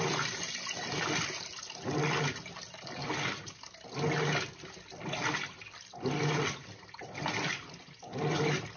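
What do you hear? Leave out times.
Electrolux LB12Q top-loading washing machine agitating in water.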